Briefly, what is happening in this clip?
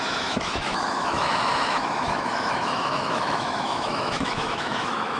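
Handheld gas torch burning with a steady hiss, heating an aluminium engine case half so a stuck bearing will come out.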